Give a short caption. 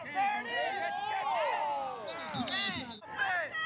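Sideline spectators yelling and cheering during a running play, many excited voices overlapping.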